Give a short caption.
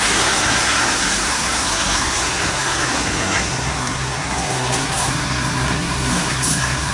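Scania articulated lorries' diesel engines running as they pull slowly round a junction, a steady heavy engine note that swells as each truck comes close, over general traffic and tyre noise.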